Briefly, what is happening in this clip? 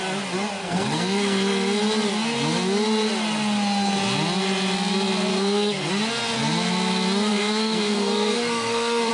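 Petrol chainsaws carving into wood, the engines revving up and dropping back again and again as the throttle is worked through the cuts.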